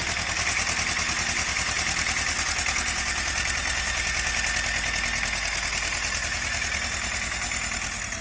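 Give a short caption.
Ursus C-330 tractor's two-cylinder diesel engine running at low revs with an even beat while the tractor is driven.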